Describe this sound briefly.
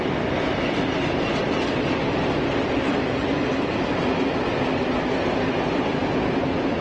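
Long freight train of tank wagons rolling past, its wheels and wagons making a steady, loud rolling rumble with an even hum underneath.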